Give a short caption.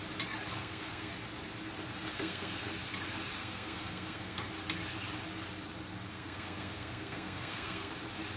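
Water spinach and sausage sizzling in a wok as a metal spatula stirs and tosses them.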